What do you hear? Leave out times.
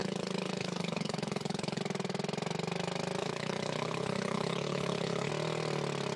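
Vintage 1936 Champion 3B two-stroke outboard motor running in a test barrel of water.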